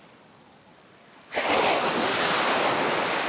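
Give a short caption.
Surf breaking and washing up a sandy beach, rising and falling in waves.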